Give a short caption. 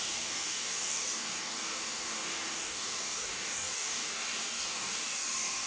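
A 12-volt car-audio speaker wall playing at extreme volume, so loud that the phone microphone clips and turns it into a steady, harsh, distorted noise.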